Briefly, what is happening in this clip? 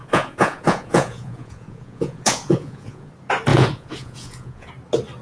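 Trading cards and pack wrappers handled and sorted by hand: an irregular string of soft clicks, flicks and rustles.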